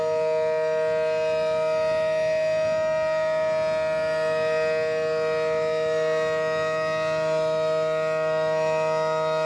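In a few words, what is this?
tornado siren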